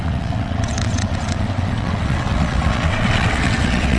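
Air-cooled flat-four engine of a vintage Volkswagen split-window bus running as it drives slowly past, a steady low rumble. A few light clicks about a second in.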